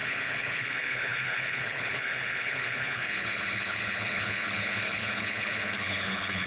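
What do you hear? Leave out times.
Quadcopter's electric motors and propellers buzzing loudly right next to the onboard GoPro as it lifts off and climbs.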